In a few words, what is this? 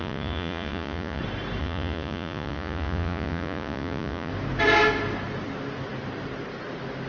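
vehicle horn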